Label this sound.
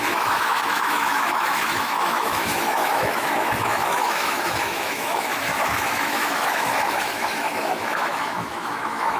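rain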